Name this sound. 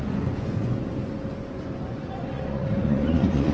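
roller coaster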